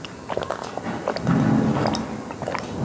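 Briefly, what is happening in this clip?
Close-miked mouth sounds of a person drinking water from a cut-glass tumbler: small wet clicks and sips.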